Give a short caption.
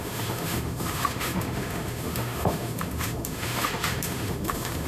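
Gloved hands kneading a raw ground-meat mixture in a stainless steel bowl, giving soft, irregular wet squishing over a steady low hum.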